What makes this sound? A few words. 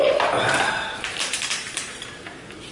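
crab shell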